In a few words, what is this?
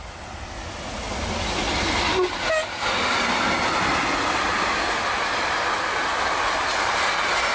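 freight train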